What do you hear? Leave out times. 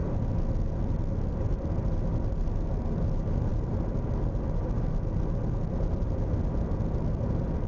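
Steady low drone of vehicle cabin noise from inside a moving vehicle, with a faint even hum, unchanging throughout.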